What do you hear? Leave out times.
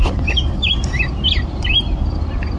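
Crickets chirping in a steady, even rhythm of short high chirps over a low background rumble.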